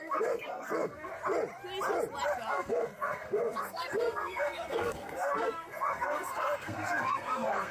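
Sled dogs barking and yipping over and over, about two calls a second.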